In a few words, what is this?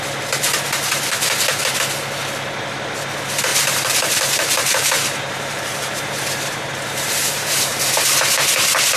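clicking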